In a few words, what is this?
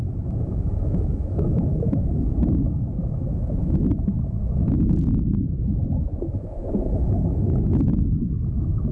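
water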